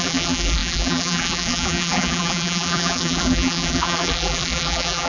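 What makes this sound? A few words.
water splashing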